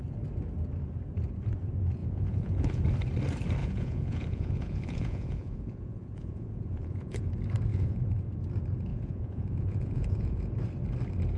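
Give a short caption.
Steady low rumble of a car driving, heard from inside the cabin: engine and tyre noise on a paved road.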